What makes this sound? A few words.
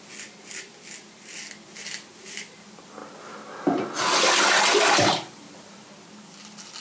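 straight razor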